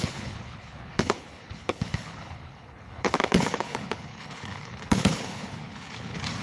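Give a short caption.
Aerial fireworks shells launching and bursting in quick succession.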